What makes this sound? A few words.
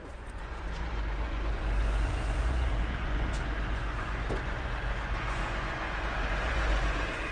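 truck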